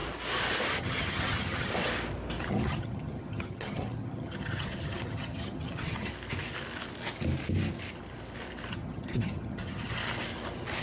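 A box being unpacked by hand: plastic bags and bubble wrap crinkling and rustling, with a few soft knocks as packed parts are set down on the table, the two loudest about seven seconds in.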